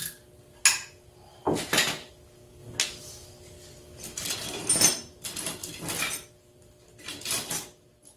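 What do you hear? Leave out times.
Irregular metallic clinks and knocks of hand tools and steel parts being handled on a John Deere 4720 compact tractor's front axle at the wheel spindle, a dozen or so short sharp hits with brief ringing, over a faint steady hum.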